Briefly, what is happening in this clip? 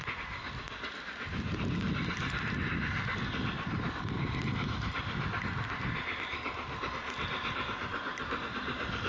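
A train running past on the rails.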